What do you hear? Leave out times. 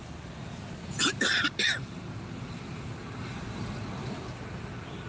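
Steady road and engine rumble heard from inside a moving car.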